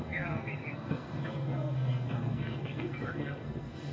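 A steady low motor hum, strongest in the middle, with faint muffled speech over it.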